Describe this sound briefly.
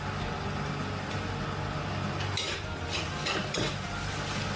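Steady low mechanical hum throughout.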